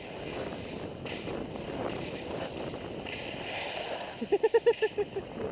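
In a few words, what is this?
skiing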